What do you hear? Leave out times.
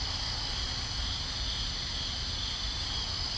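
Night-time insect chorus, crickets chirping steadily, a pulsing chirp with a constant high trill above it.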